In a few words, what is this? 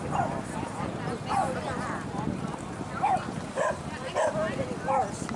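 dog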